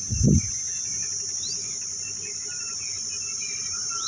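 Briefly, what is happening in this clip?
Steady high-pitched drone of insects.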